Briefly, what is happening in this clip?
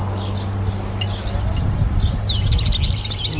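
Outdoor countryside ambience: a steady high-pitched insect chirring.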